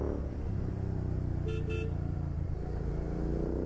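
Royal Enfield Continental GT 650 parallel-twin motorcycle riding off: the engine note drops at a gear change at the start, holds, then climbs again under acceleration. Two short horn toots sound about two seconds in.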